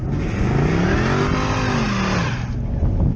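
A car driving past on wet pavement. Its engine note rises and then falls over about two seconds, with a strong hiss of tyres on wet asphalt.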